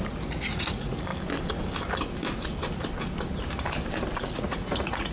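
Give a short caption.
A person chewing and biting a breakfast of omelet and waffle, with many scattered short clicks.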